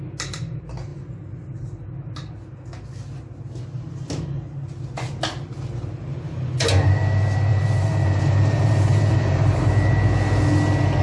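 A few clicks and knocks of handling at an electric dough mixer's steel bowl. About six and a half seconds in there is a sharp click, and the mixer starts kneading, running with a steady low hum and a thin high whine.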